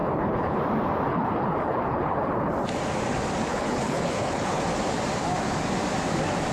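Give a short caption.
Steady rush of creek whitewater and a small waterfall pouring and splashing onto the water, close to the microphone.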